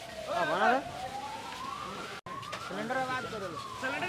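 An emergency-vehicle siren wailing slowly, its pitch falling and then climbing over about two seconds. It cuts off abruptly just past halfway and resumes falling. A few voices talk over it.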